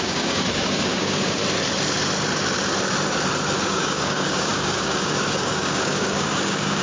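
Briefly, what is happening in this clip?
Avro Lancaster bomber's four Merlin V12 piston engines running together on a ground run, a loud, steady sound of the engines and propellers.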